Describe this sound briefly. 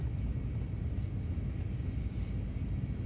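Steady low rumble of a moving train heard from inside the passenger car, with a few faint clicks and rattles.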